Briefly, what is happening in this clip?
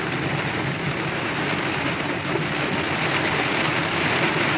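Heavy rain drumming on a car's windshield and body, heard from inside the moving car over steady road and engine noise.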